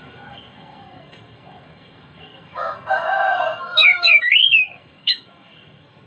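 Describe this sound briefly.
Chestnut-capped thrush (anis kembang) singing two bursts of quick, sharply rising and falling whistled notes.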